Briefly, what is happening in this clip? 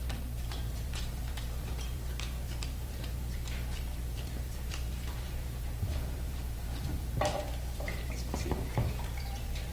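Light taps of playing cards on a small table.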